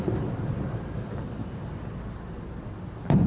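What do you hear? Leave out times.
Aerial firework shells bursting.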